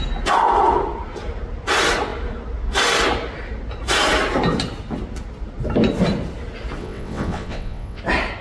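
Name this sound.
breathing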